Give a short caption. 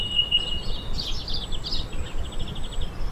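Birds chirping and singing: many short, high chirps one after another, with a few brief trills now and then.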